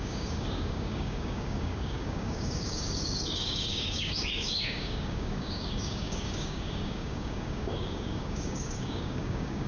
Naujasodis, Lithuania, gurgling at excrement tank
excrement tank buried in ground - passing by I heard some strange gurgling and so it is:)